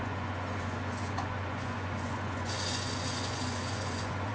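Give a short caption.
Floured pork slices sizzling gently in a nonstick frying pan as they are turned with wooden chopsticks.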